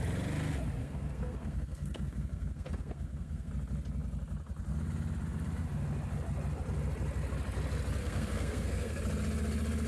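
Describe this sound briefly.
Can-Am ATV engine running loud and close, with the revs rising and falling as it is ridden.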